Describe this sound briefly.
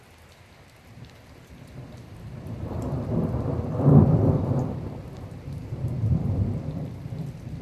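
Thunder rumbling over steady rain.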